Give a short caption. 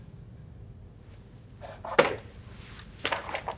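Handling noises of objects being moved on a wooden sideboard shelf: a few scattered knocks and clatters in short clusters.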